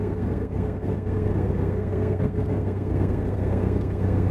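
Small harbour sampan's engine running steadily: a constant low drone with a faint steady whine above it.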